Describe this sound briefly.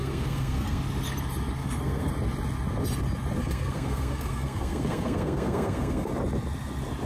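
Diesel engines of a dump truck and a crawler bulldozer running.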